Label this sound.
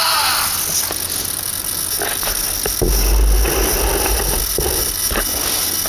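RC truck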